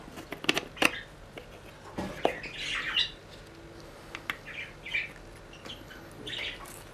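Small pet birds chirping and squawking in short, scattered calls, with a few sharp clicks from a small spoon scooping powder out of a plastic bottle into a ceramic bowl.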